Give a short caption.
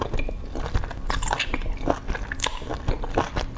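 Close-miked chewing and biting of soft boiled dumplings: a continuous stream of wet mouth smacks and clicks as mouthful after mouthful is eaten.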